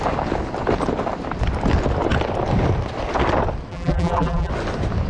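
Footsteps crunching and scuffing over loose beach stones and rock, an uneven run of steps.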